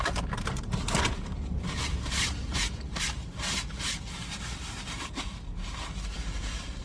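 Foil cookie wrapper and cardboard box rustling as the cookies are pushed back into the packet, with a sharp click under half a second in. Softer rubbing and rustling strokes follow and fade away.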